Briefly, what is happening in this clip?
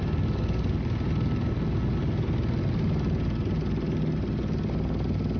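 Helicopter rotor and turbine engine noise heard from inside the cabin: a loud, steady low rumble with a few thin, steady whines above it.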